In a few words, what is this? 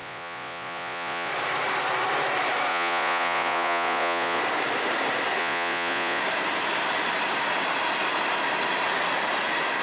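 freight train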